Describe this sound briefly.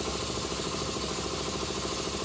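Gihon E-04 piston air compressor, driven by an electric motor of about 2.2 kW, running steadily and loudly.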